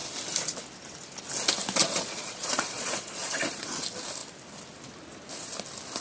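Dry sticks and branches being gathered by hand, knocking and crackling against each other, with dry leaf litter rustling and crunching underfoot; irregular light cracks, the loudest about two seconds in.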